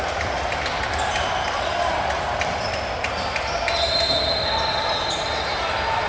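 A basketball dribbled on a hardwood gym floor over a steady din of voices echoing in a large hall, with a brief high squeak a little past the middle.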